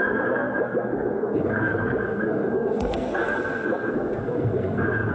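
Steady bubbling and gurgling of water in a fish tank.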